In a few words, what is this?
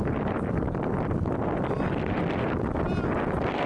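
wind noise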